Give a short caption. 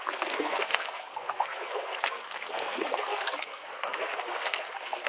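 Water splashing and trickling around a kayak's paddle and hull as it is paddled steadily. The splashing swells and eases in a regular stroke rhythm.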